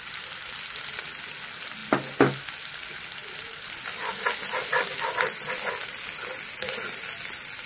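Diced carrots, onion and green chillies sizzling in hot oil in a wok, with a steady hiss. Two sharp knocks come about two seconds in. From about four seconds in, a spatula stirs and scrapes through the vegetables in quick repeated strokes.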